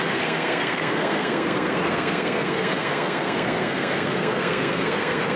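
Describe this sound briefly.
A pack of Junior Predator dirt-track karts racing together, their small single-cylinder four-stroke Predator 212 engines running loud and steady at speed.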